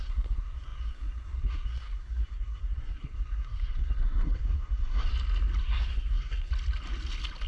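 Sea water splashing and lapping around a paddleboard, over a steady low rumble of wind on the microphone. The splashing is stronger near the start and again from about four and a half seconds in.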